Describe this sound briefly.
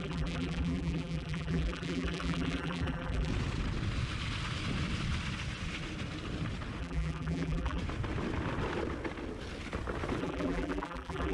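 Wind buffeting the microphone over the constant rumble and rattle of an electric mountain bike riding a rough trail, with frequent knocks from the bumps.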